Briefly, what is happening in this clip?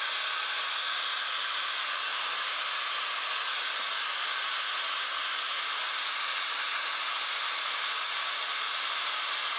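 Small handheld hair dryer blowing steadily.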